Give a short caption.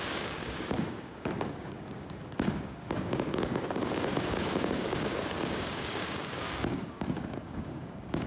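Aerial fireworks bursting overhead in quick succession: a dense, continuous crackle of many rapid pops.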